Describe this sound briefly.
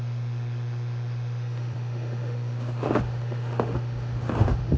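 Steady low electrical hum of a worn VHS tape playing back.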